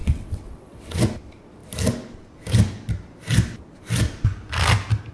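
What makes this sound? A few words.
magnetic balls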